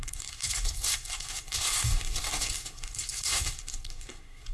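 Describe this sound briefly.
A hockey card pack's foil wrapper being torn open by hand, crinkling and crackling.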